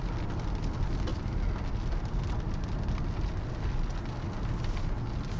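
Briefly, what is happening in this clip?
Rain hitting a moving car's windshield and roof as many fine ticks, over a steady low rumble of wind and road noise.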